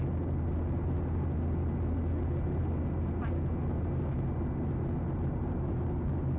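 Boeing airliner in flight heard from inside the passenger cabin: a loud, steady drone of jet engines and rushing air, with a faint steady high tone over it.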